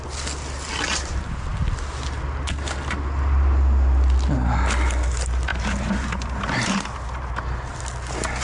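Scrap metal being handled and put into a plastic bucket, with scattered clinks and scrapes, over a steady low rumble that swells about three and a half seconds in.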